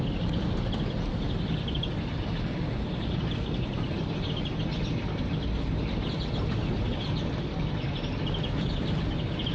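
Greenfinches giving short, scattered chirps, about one every second or two, over a steady low background rumble.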